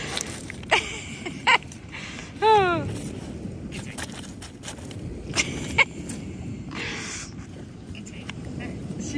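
A dog digging in shingle, its paws scraping and knocking the pebbles together in irregular clatters, a few sharp knocks standing out.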